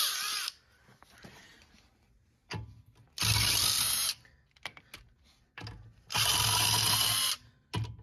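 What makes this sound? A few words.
impact wrench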